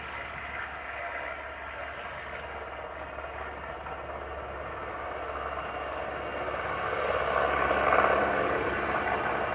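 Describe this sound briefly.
PZL W-3 Sokol helicopter's twin turboshaft engines and rotor at take-off power.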